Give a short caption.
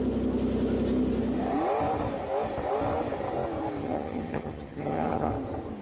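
Several supercar engines, among them a Lamborghini Gallardo's V10, revving hard and accelerating away, with repeated rising and falling sweeps in pitch. A short steady low engine note sits in the later part.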